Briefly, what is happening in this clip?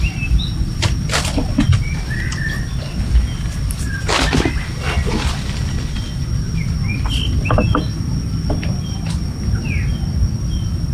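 Forest ambience: scattered short bird chirps over a steady high-pitched hum, with stretches of rustling in the leaves and dry leaf litter as macaques move through the undergrowth. A few sharp snaps cut through.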